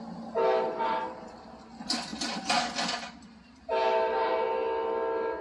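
Amtrak locomotive's multi-chime air horn sounding for a grade crossing: two short blasts about half a second in, then a long blast from about three and a half seconds in that is still sounding at the end. A few sharp clicks come between the blasts.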